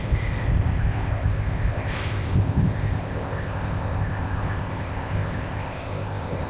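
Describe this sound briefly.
Heavy diesel truck engine idling with a steady low rumble.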